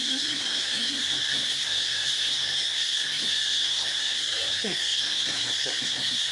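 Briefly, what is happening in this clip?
A steady, high-pitched chorus of insects droning evenly.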